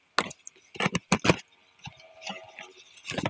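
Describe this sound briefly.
Fingers scraping and picking at clear packing tape on a cardboard box, in irregular bursts of scratching and crinkling with a few sharp clicks.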